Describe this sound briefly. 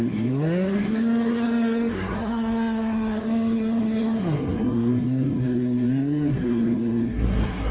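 Yamaha snowmobile engine under riding throttle. It revs up and drops back many times.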